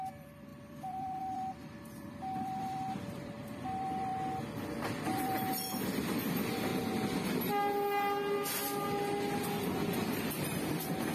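Level crossing warning alarm sounding a two-tone high-low signal, under the growing rumble of a double-headed train of CC201 diesel-electric locomotives running past close by. About eight seconds in, a locomotive horn sounds for about a second.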